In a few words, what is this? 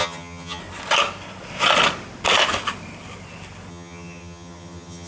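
cardboard box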